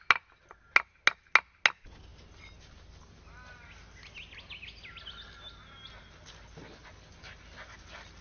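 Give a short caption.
Hammer tapping a 6203 ball bearing into its metal housing.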